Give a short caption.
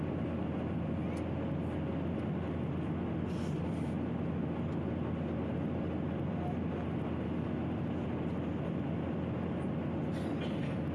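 Airliner cabin noise in flight: a steady, unchanging rush of engine and airflow noise.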